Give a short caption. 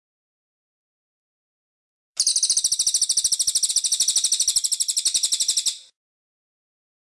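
Crested jay (cililin) calling.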